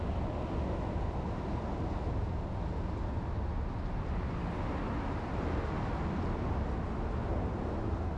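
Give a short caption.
Steady wind rush on the microphone of a riding cyclist, mixed with road and tyre noise on wet city streets and a faint steady hum.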